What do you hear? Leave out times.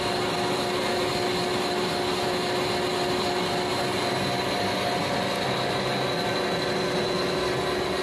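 Large centre lathe turning down the outside of a steel hollow bar: the tool cutting steadily, a continuous rushing noise with a thin high whine over the machine's running.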